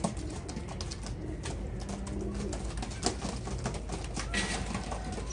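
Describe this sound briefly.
Several domestic pigeons cooing over a steady low rumble.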